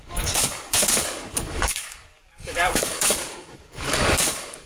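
Semi-automatic rifle shots from an AR-15-style rifle in .223/5.56, fired prone: about half a dozen sharp cracks in irregular clusters of one to three, with short gaps between.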